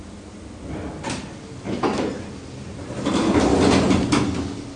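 Centre-opening stainless-steel elevator doors sliding open: a couple of clicks, then about a second and a half of sliding noise that ends in a click.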